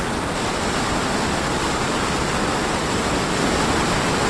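Floodwater pouring over an overflowing check dam: a steady, even rush of water.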